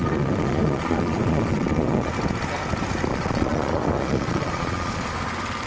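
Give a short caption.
Small motorboat engine running steadily, with a steady high whine over its drone.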